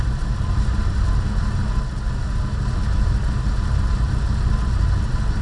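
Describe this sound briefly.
Car engines idling steadily at a standstill, picked up close through a bumper-mounted camera's microphone as a heavy low rumble, with a faint steady tone above it.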